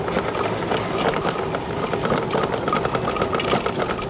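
Bicycle rattling as it is ridden: irregular clicks and knocks from the bike and its mounted gear, over a steady background hum.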